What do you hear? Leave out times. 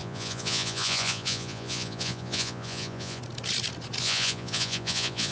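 A paintbrush scrubbing and dabbing paint onto crinkled paper and cardboard.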